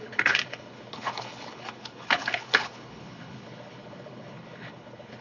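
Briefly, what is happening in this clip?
Hands handling a watch box and its contents (card, cardboard box parts, foam insert, cloth), making irregular scrapes, rustles and small clicks.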